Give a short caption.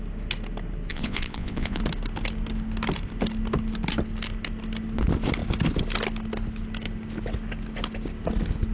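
Hand tools and metal parts clicking, clinking and knocking as an excavator's operator seat is unbolted and taken out.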